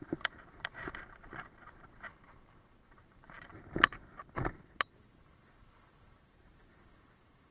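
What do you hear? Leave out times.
Dull-edged skis clattering and scraping over a hard, icy piste.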